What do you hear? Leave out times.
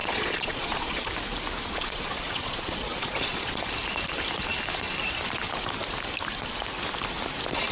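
Rain falling steadily on a river: a soft hiss with irregular sharp ticks of drops landing close by.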